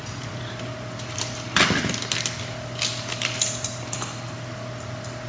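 Hands handling small drone parts and a clear plastic piece: a short rustle about one and a half seconds in, then scattered small clicks and crinkles, over a steady low hum.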